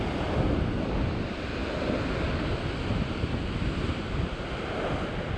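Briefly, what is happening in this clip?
Heavy ocean surf breaking and washing white water over shoreline rocks, with wind buffeting the microphone.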